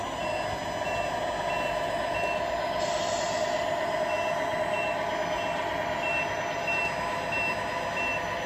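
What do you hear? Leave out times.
RC truck sound unit of a Tamiya Scania R470 playing a diesel engine running.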